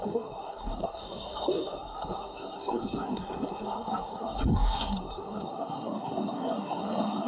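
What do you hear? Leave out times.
Underwater ambience of scuba divers breathing through their regulators: a steady bubbling water hiss.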